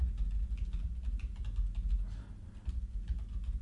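Fast, irregular typing on a computer keyboard, a rapid run of key clicks, over a low steady hum.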